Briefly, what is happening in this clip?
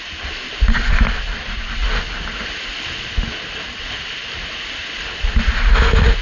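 Kayak paddle strokes and water sloshing and lapping around the hull, with a louder, deep-rumbling splash burst several times.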